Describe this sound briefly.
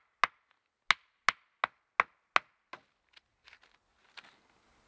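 Wooden stakes being driven into the ground with a wooden club.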